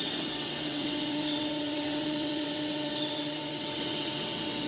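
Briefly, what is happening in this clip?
Impact pulverizer (hammer mill) for grinding turmeric running steadily: a constant electric-motor and rotor hum over a rushing, whirring noise.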